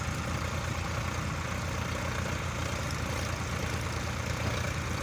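Tractor diesel engine running steadily with a fast, even low throb.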